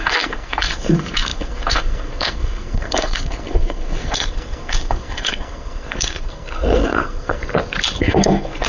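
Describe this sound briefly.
Close-miked biting and chewing of glazed braised pork belly, with several louder bites among the continuous mouth sounds.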